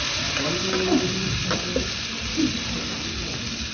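Spiced bhaji gravy sizzling in hot oil in a pan, stirred with a metal spatula, with a couple of sharp clicks of the spatula against the pan about one and one and a half seconds in.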